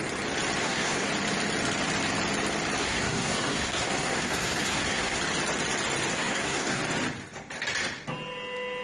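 JUKI AMS-224C programmable pattern sewing machine stitching at high speed: a dense, steady run that stops about seven seconds in. It is followed by a couple of sharp clicks and a brief steady hum, then it starts stitching again at the very end.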